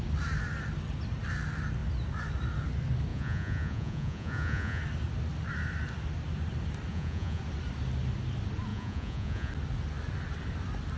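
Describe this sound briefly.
Birds calling over a steady low rumble.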